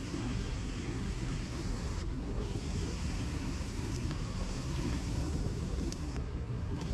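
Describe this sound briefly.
Steady rushing of a small creek and its waterfall, mixed with wind buffeting the microphone.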